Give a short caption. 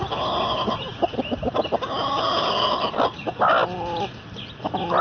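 A broody hen clucking to her newly hatched chicks while the chicks peep continually in high, thin calls.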